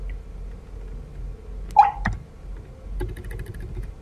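Light computer-keyboard key clicks as text is deleted in the editor. About two seconds in comes a single brief, sharp, hiccup-like vocal sound, the loudest thing heard, followed closely by a smaller one.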